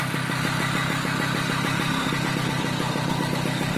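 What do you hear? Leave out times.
A small engine idling steadily.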